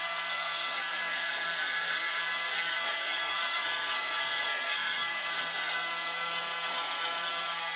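Heat gun running steadily on its low setting: a fan-motor whir with a high-pitched whine.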